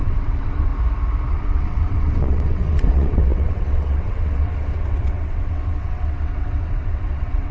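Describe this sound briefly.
Steady low rumble with a constant droning hum from the cable-laying ship Cable Retriever's machinery as it moves through the harbour channel. Wind buffets the microphone underneath.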